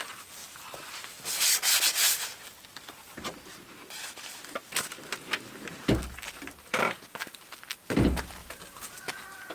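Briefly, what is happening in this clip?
Clicks, clunks and rattles of a bicycle being handled and fitted onto a bike rack at the back of a car.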